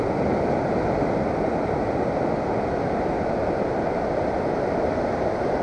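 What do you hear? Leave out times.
Ocean surf breaking and washing up the beach, a steady rushing, with wind buffeting the microphone.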